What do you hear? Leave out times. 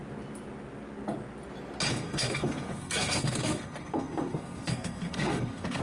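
Saw chain and steel bar clinking and clattering against the aluminium frame and clamps of an Alaskan chainsaw mill as the bar is fitted into it.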